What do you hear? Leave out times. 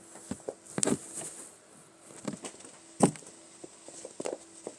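Kittens playing on carpet right at the microphone: irregular soft thumps, taps and rustles of paws pouncing and batting a fluffy toy, with a few sharp louder knocks, over a faint steady hum.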